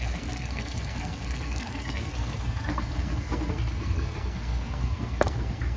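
Water lapping and trickling against a moored boat's hull and the dock pilings, over a steady low rumble, with a sharp click about five and a half seconds in.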